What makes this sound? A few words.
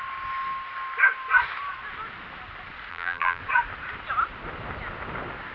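animal call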